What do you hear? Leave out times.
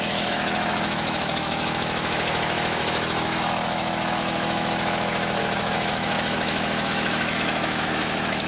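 Victa Cortina 2 rotary lawn mower's 125cc two-stroke engine running steadily as the mower is pushed across grass, mowing.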